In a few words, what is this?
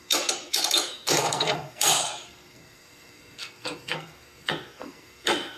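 cordless ratchet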